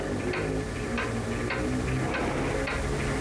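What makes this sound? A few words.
turntable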